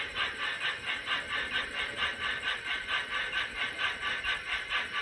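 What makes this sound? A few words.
model train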